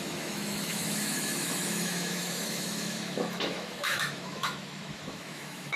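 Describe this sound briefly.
Steady machine hum, with metal parts and tools clinking.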